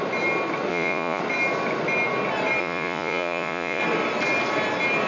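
Model freight train running over the layout's track and points, the wagons' wheels making a steady rolling noise, over a background of crowd chatter in the hall.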